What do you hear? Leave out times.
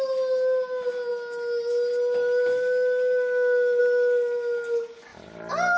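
Alaskan Malamute howling.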